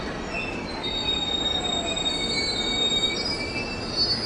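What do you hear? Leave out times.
JR West 223 series electric multiple unit, eight cars, running into the platform and braking to a stop. Steady rolling rumble.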